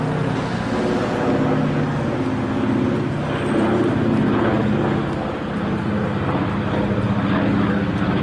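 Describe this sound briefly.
Junkers Ju 52 trimotor flying overhead.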